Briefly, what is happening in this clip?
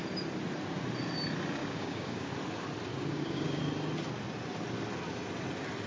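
Steady street traffic noise from passing vehicles.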